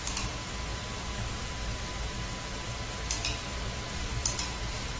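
A few faint computer mouse clicks, spread apart, over near-silent room tone with a faint steady hum.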